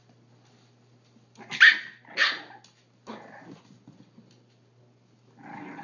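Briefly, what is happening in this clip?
Boston Terriers play-growling, a run of short rough growls one after another.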